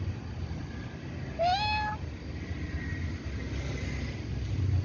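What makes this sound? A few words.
cat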